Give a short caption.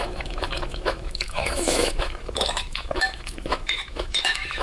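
Close-miked eating: chewing and crunching of rice in broth, with a metal spoon clinking and scraping against a glass bowl.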